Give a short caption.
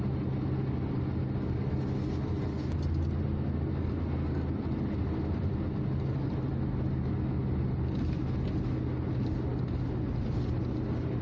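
Steady drone of a car cruising at highway speed, heard from inside the cabin: engine and tyre road noise with a constant low hum.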